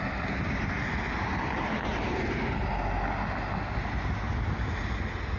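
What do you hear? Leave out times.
Outdoor street noise: a steady rush of road traffic mixed with wind buffeting the microphone.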